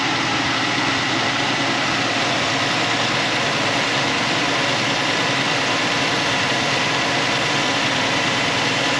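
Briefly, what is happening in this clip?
1979 VAM Gremlin X's 258 cubic-inch straight-six engine idling steadily.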